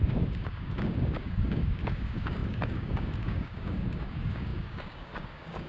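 Footsteps on a dirt woodland path, with crunches and small cracks about twice a second, over a low rumble of wind or handling on the microphone.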